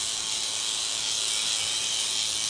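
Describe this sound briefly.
Coil tattoo machine buzzing steadily as it tattoos skin.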